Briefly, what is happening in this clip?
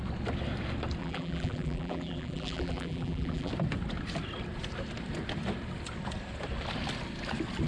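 90 hp Yamaha outboard motor idling steadily while the trawl net is hauled in by hand, with a few sharp knocks along the way.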